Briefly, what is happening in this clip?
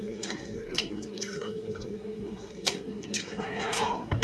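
Eating sounds: fingers squishing and mixing rice on a plate and chewing.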